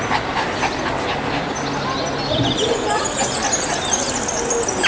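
Outdoor background noise with small birds chirping, the chirps thickest in the second half; the sound drops out abruptly near the end.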